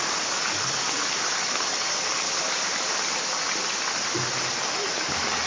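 Steady rushing of running water, an even hiss with much of it high-pitched, unchanging throughout.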